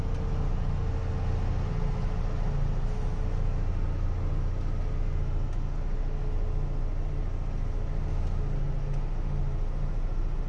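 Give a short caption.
Truck engine running steadily under load, heard from inside the cab as it climbs a steep, rough dirt road, with a few short sharp sounds from time to time.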